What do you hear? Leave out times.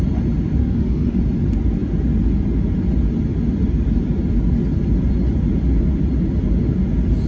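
Steady low rumble inside the cabin of a Boeing 737-800 taxiing on the ground, from its CFM56 engines at taxi power and the wheels rolling over the taxiway.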